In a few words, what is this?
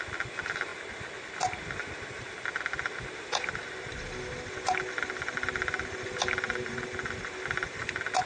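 click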